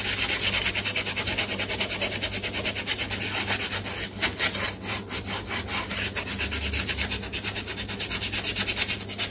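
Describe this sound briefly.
Sandpaper rubbed by hand over the leather toe box of a sneaker. It makes a continuous run of quick back-and-forth scratching strokes that roughen the surface before painting.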